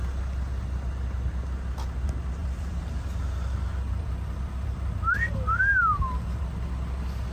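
A two-part wolf whistle about four and a half seconds in: a short rising note, then a longer note that rises and falls away. Under it runs the steady low hum of an idling vehicle engine.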